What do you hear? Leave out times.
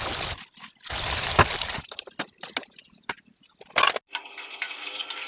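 Cooking in a wok: food sizzling with a steady hiss, a wooden spatula knocking and scraping against the pan, and liquid splashing and dripping, with several sharp knocks.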